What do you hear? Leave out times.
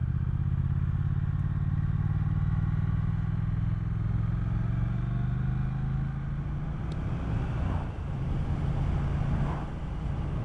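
Motorcycle engine running on the move, heard from the rider's own bike. Its note rises and falls as the bike changes speed.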